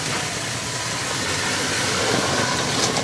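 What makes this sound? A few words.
off-road vehicle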